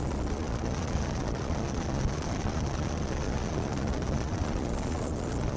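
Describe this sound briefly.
Ultralight aircraft's engine and propeller running steadily in flight, a loud unbroken drone with wind rushing over the microphone.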